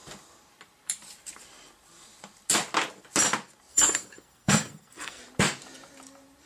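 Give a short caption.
Ball-peen hammer striking a steel steering knuckle in sharp metallic blows.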